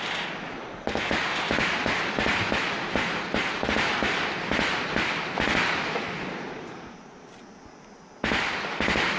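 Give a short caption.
Sustained small-arms gunfire: many sharp shots in rapid, irregular bursts, with an echoing wash between them across the hills.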